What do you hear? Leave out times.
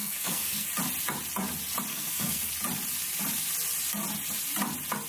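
Sliced onions and green chillies sizzling in hot oil in a steel kadai, with a metal spoon scraping and knocking against the pan in quick repeated strokes as they are stirred.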